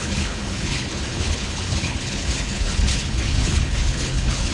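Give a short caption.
Empty open-top hopper cars of a freight train rolling past.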